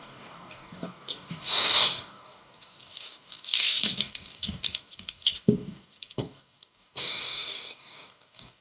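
A person biting into and chewing a raw onion: crunching, crackling bites and wet mouth noises, with a few louder hissing bursts, the loudest about one and a half seconds in.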